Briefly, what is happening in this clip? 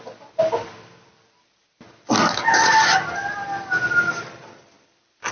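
A rooster crowing.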